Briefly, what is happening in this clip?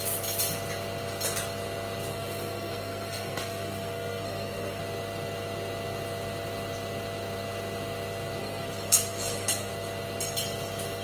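Ginger cat eating from a bowl: several short clusters of clicks and clinks, over a steady low hum.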